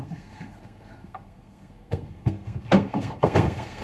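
Wooden desk drawer being pushed into its slot in a cabinet made of stacked old desk-drawer units, knocking and scraping against the carcass. The sharp knocks come in a run from about halfway through.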